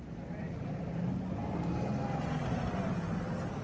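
Road vehicle engine running close by, a low rumble that grows steadily louder as it draws near, with a faint whine rising and falling over it.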